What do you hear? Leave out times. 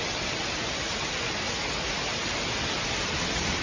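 Heavy rain falling steadily on trees, grass and pavement: a dense, even hiss that swells a little now and then.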